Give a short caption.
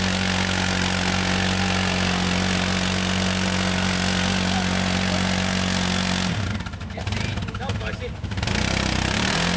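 Yamaha Rhino side-by-side's engine revving hard under load as it claws up a muddy ravine.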